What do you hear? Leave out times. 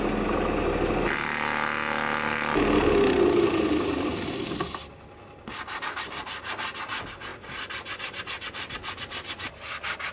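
Short hand-scraping strokes of a small steel scraper on the inside of a cherry bowl.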